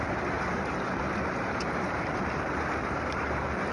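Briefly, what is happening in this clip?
Creek water running, a steady even rush with a few faint ticks over it.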